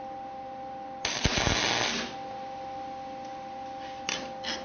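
Gasless flux-core (Innershield) wire-feed welding arc crackling for about a second as a tack weld is struck, about a second in, then a few short crackling bursts near the end. A steady electrical hum runs underneath.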